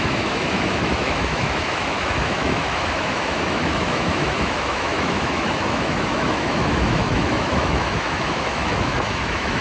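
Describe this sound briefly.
Steady rushing of whitewater rapids and falls on a river, with wind buffeting the microphone in irregular low gusts at times.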